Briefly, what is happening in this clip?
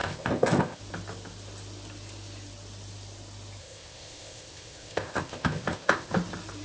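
Three short runs of quick, sharp knocks and taps, with a steady low hum underneath.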